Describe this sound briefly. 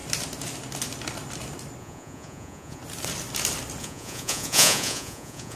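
A plastic carrier bag crinkling and rustling in irregular bursts as a cat pounces and wriggles inside it, with quieter stretches in between.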